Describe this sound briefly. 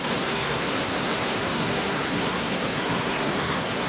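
Sahalie Falls, a large waterfall, pouring into whitewater cascades: a dense, steady rush of falling and churning water with no breaks.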